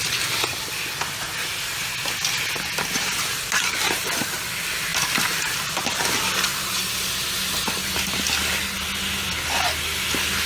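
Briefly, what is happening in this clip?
Fish and vegetables in a thick kroeung paste sizzling in an aluminium pot while a metal spoon stirs and scrapes, with sharp clinks of the spoon against the pot.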